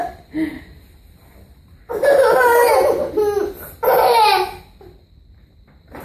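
Babies laughing in bursts: a short laugh at the start, then two longer peals of giggling about two and four seconds in, fading to quiet near the end.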